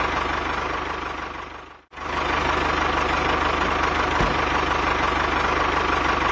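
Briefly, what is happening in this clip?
An engine running steadily with an even hum.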